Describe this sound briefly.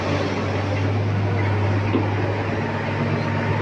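Tracked excavator's diesel engine running under load, its tone rising and falling as the hydraulics swing, dig and dump. A few sharp knocks stand out as soil and rock drop into a dump truck's steel bed.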